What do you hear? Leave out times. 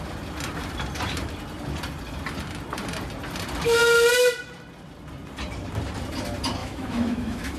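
Narrow-gauge steam train running, a steady rumble with irregular clicks from the wheels on the track.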